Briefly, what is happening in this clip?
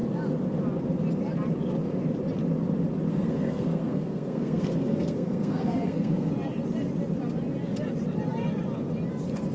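Steady engine and rushing-air noise inside a jet airliner's cabin during the takeoff roll and initial climb, a loud, even drone.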